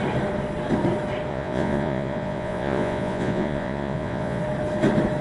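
Meitetsu 1700 series electric train running, heard from on board: a steady rumble with a steady tone from its traction equipment, and the wheels knocking over rail joints a few times.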